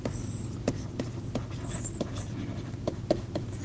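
Stylus writing on a pen tablet: faint, irregular light taps and scratches as words are handwritten, over a low steady hum.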